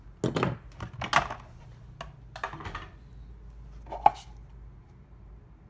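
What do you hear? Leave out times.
Irregular clacks, knocks and clicks of a hard plastic project-box enclosure and metal hand tools being picked up, set down and handled on a cutting mat.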